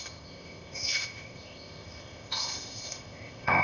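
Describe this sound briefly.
A metal spoon scooping puffed rice from a ceramic bowl and tipping it into small glass mugs: a string of short rattling, pattering bursts.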